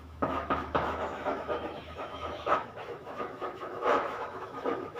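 Chalk writing on a blackboard: a string of sharp taps and short scratchy strokes as a line of words is written.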